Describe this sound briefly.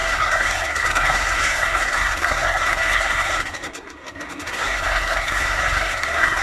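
Qnique 15 longarm quilting machine stitching steadily under computerized automation, a constant machine whir.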